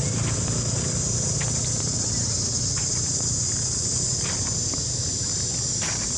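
Steady high-pitched insect chorus, with a few soft crackles of dry leaves scattered through it as a macaque walks over the leaf litter.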